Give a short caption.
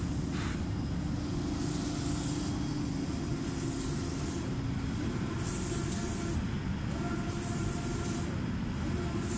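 Automatic spray-painting line for cabinet doors and furniture panels running.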